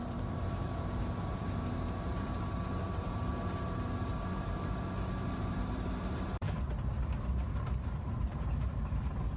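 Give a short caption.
Steyr-Puch Pinzgauer 710M army truck on the move, its air-cooled 2.5-litre inline-four running steadily with a whine heard in the cab.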